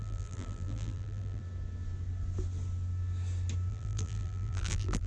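Steady low machinery drone aboard a vessel, with a few clicks and knocks near the end before the sound cuts off abruptly.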